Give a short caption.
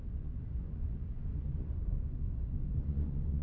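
Passenger train in motion, heard from the rear of its last coach: a steady low rumble of the wheels running on the rails, with a few faint light ticks.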